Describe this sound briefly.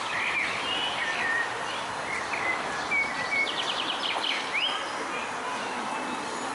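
Small songbirds chirping and calling over steady outdoor background noise.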